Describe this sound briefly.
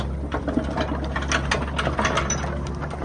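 New Holland 50.2 mini excavator's diesel engine running steadily while its bucket works a heap of split firewood, with repeated clatter and knocks of logs tumbling against each other.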